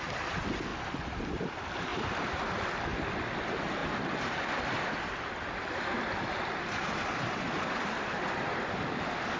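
Steady wash of small waves on a sandy bay shore, with wind buffeting the microphone.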